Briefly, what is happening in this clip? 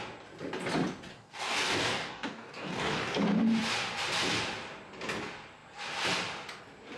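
Heavy cast-iron bandsaw frame on a dolly being shoved and dragged off a trailer ramp.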